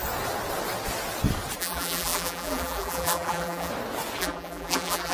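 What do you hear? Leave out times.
Irregular knocks, clatters and scrapes of hands and gear being moved about in a concrete sump pit.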